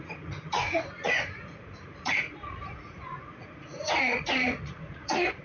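A person coughing six times: a cough about half a second in, another just after, one more a second later, then a quick pair and a last cough near the end.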